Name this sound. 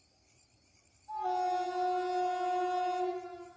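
train horn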